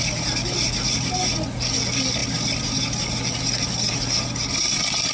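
Wire whisk beating a thick custard mixture in a bowl, its wires ticking against the bowl and getting louder near the end. A steady low hum runs underneath.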